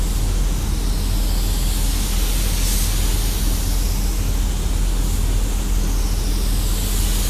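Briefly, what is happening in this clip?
DeVilbiss gravity-feed spray gun hissing steadily as compressed air atomises primer onto the car's panels.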